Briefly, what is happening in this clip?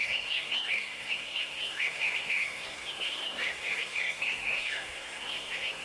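Small birds chirping.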